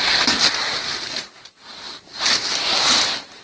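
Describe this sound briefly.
Metal parts being handled on a concrete floor.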